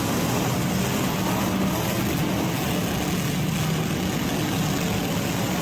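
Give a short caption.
Engines of many demolition derby pickup trucks running and revving at once, a loud, steady din that echoes around a large indoor arena.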